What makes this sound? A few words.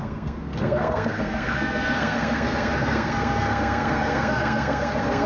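drill press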